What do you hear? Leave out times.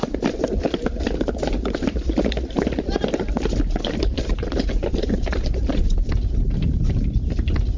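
A crowd walking along a paved street: many footsteps overlapping irregularly, with the walkers' voices mixed in.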